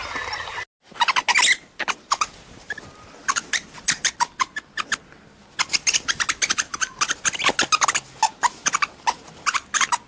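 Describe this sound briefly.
A brief low rumble.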